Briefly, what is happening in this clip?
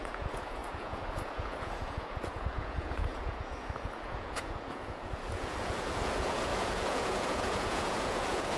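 Footsteps crunching on dry grass and twigs along a trail, with wind buffeting the microphone in gusts.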